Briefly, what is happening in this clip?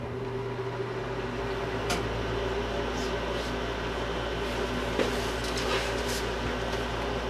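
Several sharp clicks.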